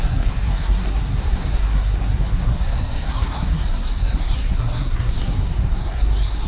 pond, Ryōan-ji garden, Kyoto - kaki
gardens sonority
wind in trees, birds, steps, gravel path